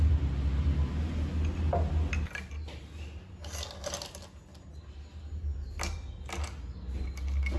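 Liquid poured from a plastic bottle into a glass, followed by a metal spoon clinking against the glass and a ceramic bowl as ice is added to a mojito and stirred. The clinks come singly and in small clusters over the second half.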